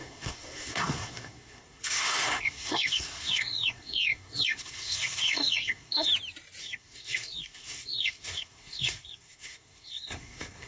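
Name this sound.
chicken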